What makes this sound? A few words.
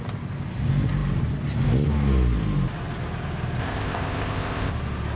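car engine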